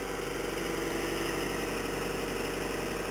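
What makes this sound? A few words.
stump grinder engine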